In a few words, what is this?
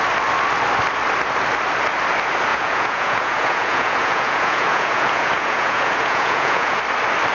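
applause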